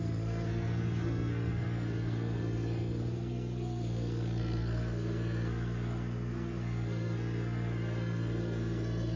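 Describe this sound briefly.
Ventrac articulating tractor's engine running steadily at a near-constant speed, with slight shifts in pitch, as the tractor rolls back over a freshly ground stump hole to pack down and level the grindings.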